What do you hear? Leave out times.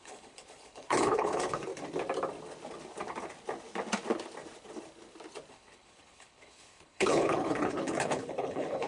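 Hands rummaging through a plastic tub of cookies and hot dog pieces.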